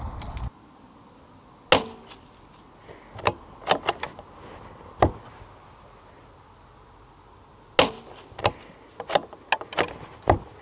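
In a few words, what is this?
rifle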